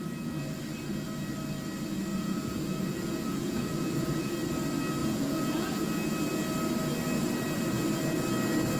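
Steady drone of a parked airliner and its ground equipment, with several thin, steady high whining tones above it. It grows gradually louder.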